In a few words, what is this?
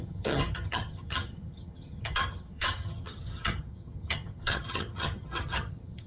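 hand tools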